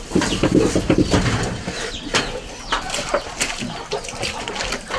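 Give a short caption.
Chickens.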